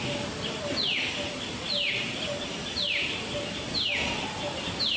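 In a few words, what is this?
bird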